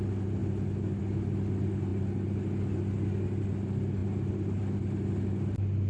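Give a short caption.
In-cabin drone of an ATR 72-500's turboprop engine and six-blade propeller, heard from a window seat beside it in flight: a loud, steady hum with a strong low tone.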